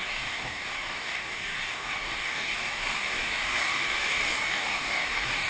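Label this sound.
river rapids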